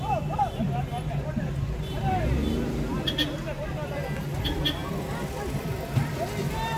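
A crowd of many voices talking and calling at once, over a low steady engine hum.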